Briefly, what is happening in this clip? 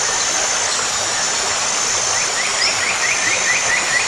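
Steady rush of river water with birds calling over it.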